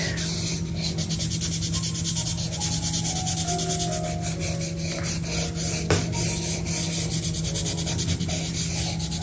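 Pencil scratching on drawing paper in a quick, steady run of short shading strokes, over a low steady hum.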